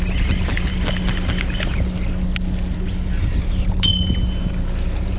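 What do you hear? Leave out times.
A fishing boat's engine running with a steady low hum, mixed with wind buffeting the microphone. Scattered clicks and knocks of fishing gear being handled sound over it, with a couple of brief high squeaks.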